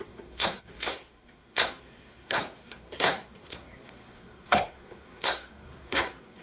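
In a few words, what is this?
slime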